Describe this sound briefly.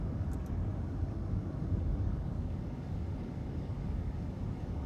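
Low, steady rumble of a car driving along a road.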